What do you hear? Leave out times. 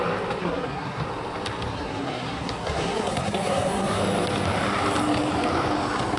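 Hornby Class 153 OO gauge model railcar running along the track, a steady mechanical running noise with scattered small clicks.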